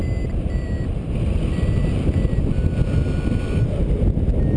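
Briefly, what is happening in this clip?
Airflow rushing over the microphone during paraglider flight, with a flight variometer beeping above it: runs of short beeps that drift up and down in pitch, the sign of the glider climbing in lift, alternating with stretches of a steady lower tone.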